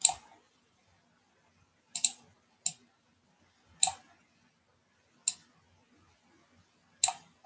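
Computer mouse button clicking, about six sharp clicks at irregular intervals, a couple of them in quick double pairs.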